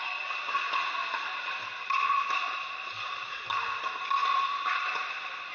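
Pickleball paddles striking a hard plastic ball in a rally: several sharp pops at irregular intervals, the loudest about four seconds in. Underneath is a steady din of play from the neighbouring courts.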